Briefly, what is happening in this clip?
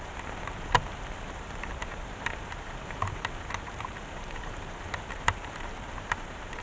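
Steady rain falling, with scattered sharp drip ticks.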